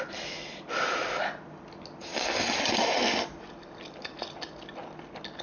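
Water being poured into instant cup noodle cups in three short pours, the third the longest and loudest, followed by a few light clicks and taps.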